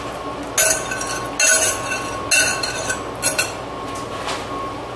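Wire whisk knocking against a glass mixing bowl, about five sharp, ringing clinks roughly a second apart, as the last of the sauce is scraped out.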